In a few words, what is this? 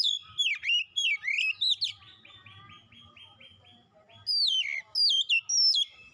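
magpie-robin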